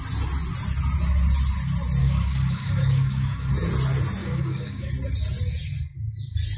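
A hand rubbing over charcoal on drawing paper, blending it into a smooth tone: a steady rubbing hiss that breaks off about five and a half seconds in and comes back briefly.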